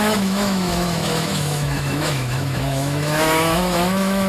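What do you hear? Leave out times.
Race car engine heard from inside the cockpit, its revs climbing and falling over and over as the car accelerates, brakes and shifts through a slalom course.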